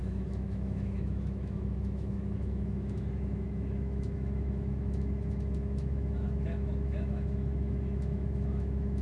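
Inside a Class 170 Turbostar diesel multiple unit running at speed: the steady low rumble of the underfloor diesel engine and the wheels on the rails, with a steady hum through it.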